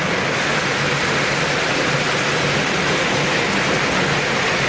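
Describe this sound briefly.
Heavy rain pouring steadily onto a street and running water, an even, constant hiss.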